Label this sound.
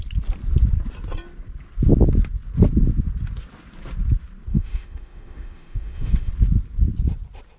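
grater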